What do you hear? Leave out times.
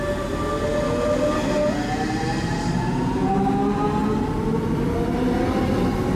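Two coupled DB Class 425 electric multiple units pulling away from a standstill. Their traction converters give several whining tones that climb in pitch as the train accelerates, jumping up in steps a couple of times, over the rumble of the wheels.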